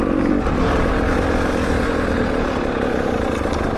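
KTM 250 two-stroke dirt bike engine running steadily under light throttle while being ridden.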